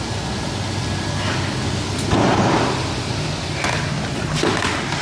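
A single noisy thump lasting about half a second, about one and a half seconds in, over a steady hiss, followed by a few sharp clicks.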